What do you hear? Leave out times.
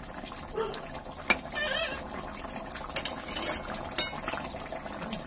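Thick curry of dried churi fish, eggs and potatoes simmering in a pan: faint bubbling.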